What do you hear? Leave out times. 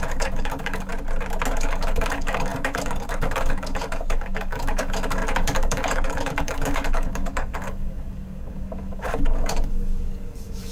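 Continuous fast typing on a JUKI Celavi FK212-JS keyboard, whose Topre capacitive rubber-dome switches have 25 g domes, with the keyboard's feet extended.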